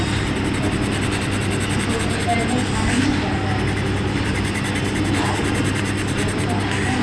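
Coloured pencil scratching on paper in repeated shading strokes, over a steady low hum.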